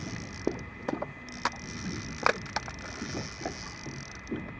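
Steady hiss of wind and water around an open boat, with a handful of light, irregular clicks and knocks from the spinning reel and rod while a hooked cobia is being played.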